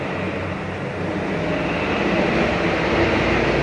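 Steady background rumble and hiss with no distinct events, swelling slightly in the second half.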